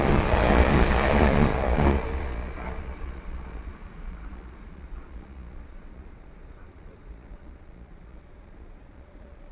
Wai'ao Station, Toucheng Township - Train traveling through
Waiting at the train station platform, Train traveling through, Binaural recordings, Zoom H4n+ Soundman OKM II